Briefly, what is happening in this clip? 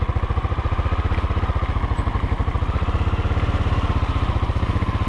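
Honda NX650 Dominator's single-cylinder four-stroke engine running as the motorcycle is ridden, the revs rising and falling.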